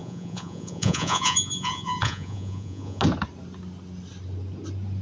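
A basketball thuds twice, about a second apart, and the second thud is the louder. Under it runs a steady low hum.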